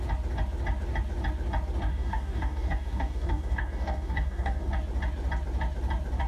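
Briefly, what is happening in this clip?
Lister JP2 two-cylinder diesel engine of a narrowboat running steadily at a slow tickover, its firing beats evenly spaced.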